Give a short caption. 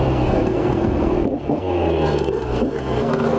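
Small supermoto motorcycle engines revving hard and dropping back over and over as the riders ride and hold wheelies, the pitch climbing and falling with each twist of the throttle.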